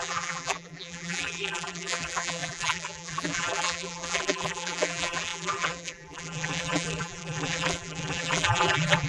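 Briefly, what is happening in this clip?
Hands squeezing and kneading soft red dirt under water in a basin: wet squelching, sloshing and splashing, with mud crumbling and dribbling into the water.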